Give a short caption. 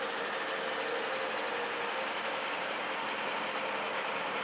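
Classic car engine running steadily at close range, an even mechanical note that keeps the same pitch throughout.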